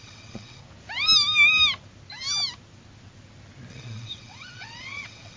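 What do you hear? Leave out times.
Newborn kitten mewing.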